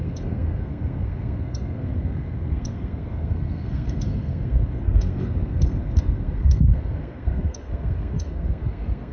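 Short, sharp, high chip notes from a female hummingbird, more than a dozen at irregular intervals, over a low steady rumble. A dull low thump sounds about six and a half seconds in.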